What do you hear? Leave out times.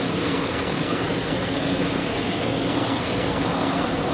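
Saltwater aquarium system running: a steady rush of circulating water with a faint low hum from its pumps.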